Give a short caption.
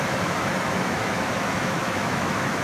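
Truck wash air-dryer blowers running.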